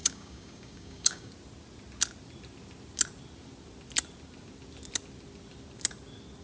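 A person's sharp mouth clicks imitating a loon smacking its beak, nine of them about a second apart, the last few coming slightly faster.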